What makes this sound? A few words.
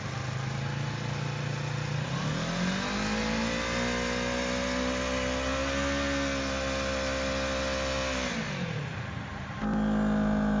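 motorcycle engine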